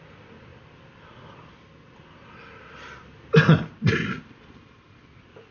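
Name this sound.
cough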